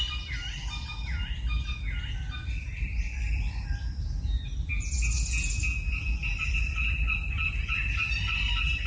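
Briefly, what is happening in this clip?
Forest ambience: several birds chirping and calling, with a few long trills of rapid notes.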